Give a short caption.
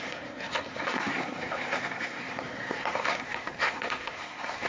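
Scissors cutting open a padded paper mailer.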